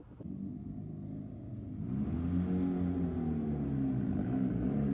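A modified Mazda Miata drives past with its engine running. A low rumble builds for the first two seconds, then the engine note comes in loud, rises and eases back down as the car passes.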